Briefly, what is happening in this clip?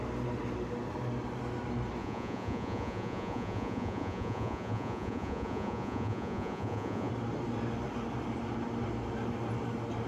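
Loaded iron-ore gondola wagons of a long freight train rolling past, a steady, unbroken rumble of steel wheels on the rails.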